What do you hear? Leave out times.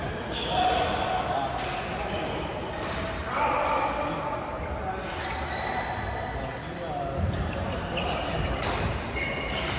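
Badminton rackets striking shuttlecocks in scattered, irregular hits, with sports shoes squeaking on the court floor, in a large echoing sports hall. Voices talk in the background.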